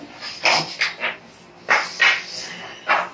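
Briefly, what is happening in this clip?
Several people blowing up latex balloons by mouth.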